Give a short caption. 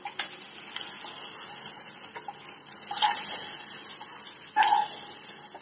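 Turmeric- and chilli-coated boiled eggs frying in shallow oil, a steady sizzling hiss, while a wooden spatula lifts them out of the pan. A few knocks and clinks from the spatula and eggs against the pan and bowl.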